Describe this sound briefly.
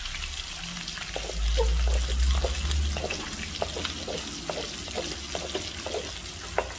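Fish steaks sizzling steadily in hot oil in a frying pan, with crackles and occasional scrapes of a metal spatula in the pan.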